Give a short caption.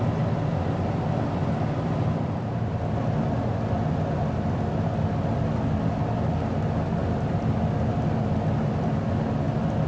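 Steady hum and air rush of a stationary 485-series electric train's onboard equipment, heard inside the passenger cabin, with a few held tones over the noise.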